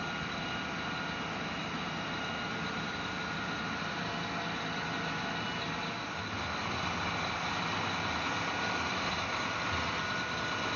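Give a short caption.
John Deere tractor's diesel engine running steadily while it pulls a Loewen Honey-Loader manure collector that scrapes up dairy manure.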